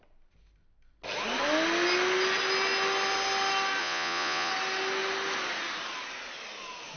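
Electric wood router switched on about a second in, spinning up and running as it cuts into wood, then winding down near the end.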